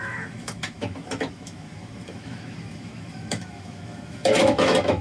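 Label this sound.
crow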